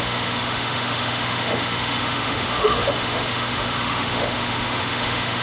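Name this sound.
hum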